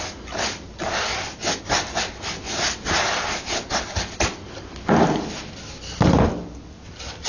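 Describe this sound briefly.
Brush scratching and rubbing primer onto a stretched canvas, a dense run of quick faint scrapes.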